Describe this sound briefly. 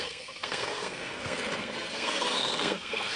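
Two radio-controlled scale monster trucks racing side by side on a dirt track: motors running hard and tyres churning dirt as they drive over the ramps.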